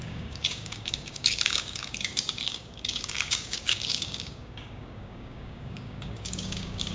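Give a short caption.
Close-up handling of Eneloop Pro AA rechargeable batteries and their plastic packaging.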